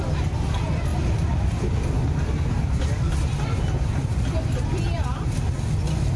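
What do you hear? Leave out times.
Street ambience: a steady low rumble of traffic with people's voices in the background and a few light clicks.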